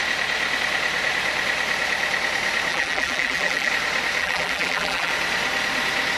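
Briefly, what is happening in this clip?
Sawmill band saw blade running and cutting lengthwise through a teak log: a steady high whine over a continuous sawing hiss, unbroken and even in loudness.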